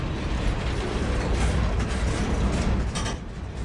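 Freight cars rolling past close by: a steady low rumble of steel wheels on the rails, broken by metallic clanks and rattles. The sharpest clank comes a little after three seconds in.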